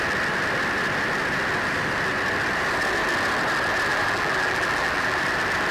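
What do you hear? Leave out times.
The B-25 Mitchell's two Wright R-2600 radial engines running steadily, heard from inside the fuselage as loud, unchanging engine noise with a strong steady high hum.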